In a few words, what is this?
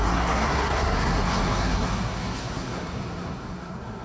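heavy vehicle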